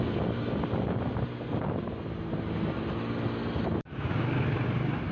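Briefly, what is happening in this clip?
Motorcycle engine running with surrounding road traffic, heard from a moving motorcycle.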